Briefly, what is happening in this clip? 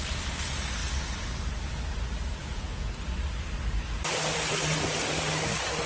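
Heavy rain and traffic on wet roads: a steady hiss over a low rumble, swelling several times as vehicles pass on the wet tarmac.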